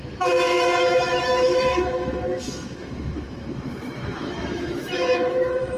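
Metrolink commuter train's horn sounding a chord of several notes: one long blast starting suddenly about half a second in and fading out near three seconds, then another about a second before the end. The coaches rumble as they roll past.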